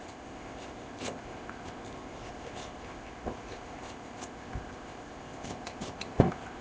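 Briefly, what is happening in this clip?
Kitchen knife paring the tough skin off a kohlrabi slice on a cutting board: scattered crisp slicing and scraping clicks.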